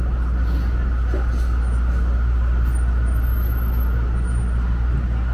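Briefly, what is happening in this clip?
City street traffic: a steady low engine rumble from vehicles on the avenue, with no sudden sounds.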